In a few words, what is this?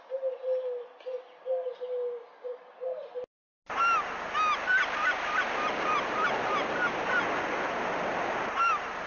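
flamingo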